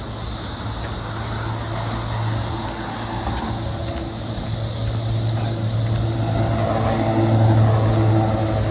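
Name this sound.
engine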